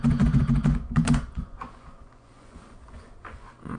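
Computer keyboard typing: a quick run of keystrokes for about a second and a half, then a few scattered single clicks.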